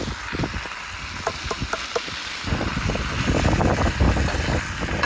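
Wind buffeting the microphone in an uneven low rumble, with a few light clicks and scrapes of metal tongs tossing pasta in a cast iron skillet.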